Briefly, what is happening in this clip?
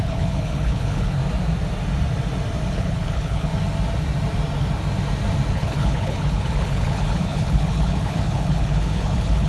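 Steady rush of airflow around an ASK 21 glider's canopy during a fast descent on approach, loud and deep, with no engine.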